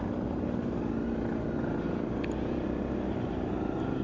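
Honda CRF250 Rally's single-cylinder engine running steadily at low speed in slow traffic, with a low rumble underneath.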